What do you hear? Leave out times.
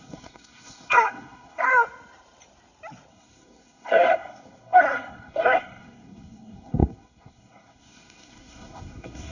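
Beagle baying on a rabbit it has just jumped.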